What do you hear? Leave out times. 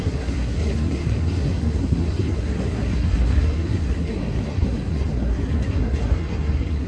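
Double-stack intermodal freight train's well cars rolling through a grade crossing: a steady low rumble of steel wheels on rail.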